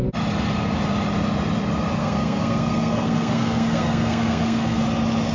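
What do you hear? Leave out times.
Combine harvester running while unloading, heard from the cab.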